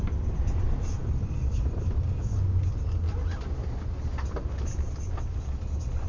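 Low, steady rumble of a Setra coach's diesel engine and running gear heard inside the cabin as it rolls slowly, with a few faint clicks and rattles.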